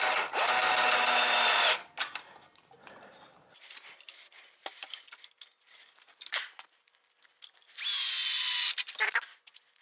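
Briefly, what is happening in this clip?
Milwaukee cordless drill driving stainless steel screws through a copper plumbing strap into wood.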